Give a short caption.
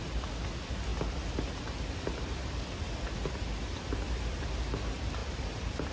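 Heavy monsoon rain pouring steadily.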